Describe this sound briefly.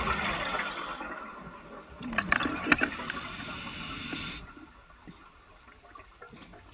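Scuba diver breathing through a regulator underwater.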